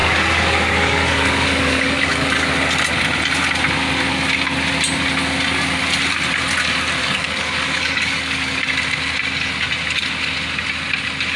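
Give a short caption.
A 130-horsepower John Deere tractor's diesel engine running steadily under load while it drags a Rome Plow-type disc harrow, with the crunch and crackle of the discs cutting and breaking up soil clods. The sound fades gradually as the tractor pulls away.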